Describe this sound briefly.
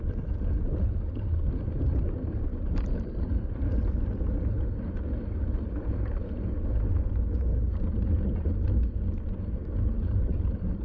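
Steady low wind rumble on the microphone of a camera mounted on a mountain bike being ridden on a beach, with a few sharp clicks or knocks now and then.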